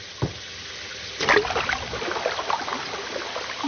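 Water from a leaking pipe dripping a few times, then about one and a half seconds in it starts gushing and spraying, a steady splashing rush.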